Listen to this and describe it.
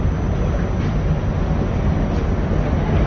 NYC Subway. A train express on northern Manhattan. 10 PM
Subway train off peak hours going Southbound on upper manhattan. Noisy car. A couple of stops. Some people chatter.